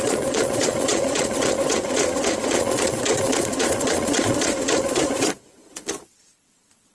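Electric sewing machine stitching a seam through cotton quilt pieces: a steady motor whine under a rapid, even needle clatter of about five strokes a second. It stops abruptly about five seconds in, followed by a couple of soft clicks.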